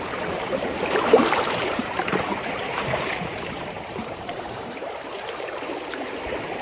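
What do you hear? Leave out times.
Small sea waves washing onto the shore, the surf swelling and ebbing several times.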